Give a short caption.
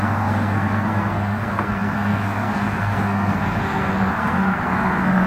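Steady low engine hum over constant background noise.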